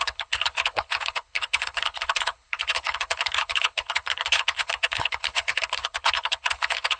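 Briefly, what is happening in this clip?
Fast computer-keyboard typing.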